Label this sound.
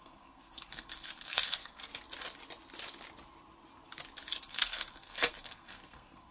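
card pack wrapper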